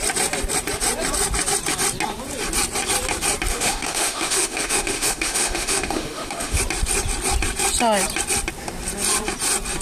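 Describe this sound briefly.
Irregular scraping, rasping strokes, close and continuous.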